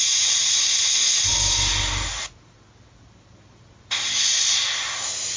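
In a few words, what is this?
airbrush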